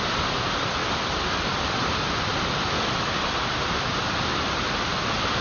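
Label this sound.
falling water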